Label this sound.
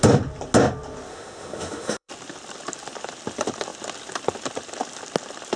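hammer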